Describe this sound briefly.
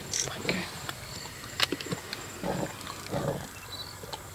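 A lioness feeding on a buffalo carcass, chewing and tearing at the flesh.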